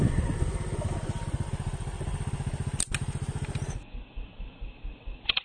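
A small engine running with a fast, even pulse, with a sharp double click about three seconds in. After a sudden drop in sound, soft low thumps and a brief high-pitched call are heard near the end.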